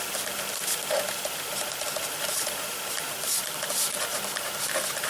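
Ballpoint pen writing on paper: faint scratching with small scattered ticks as the strokes are made.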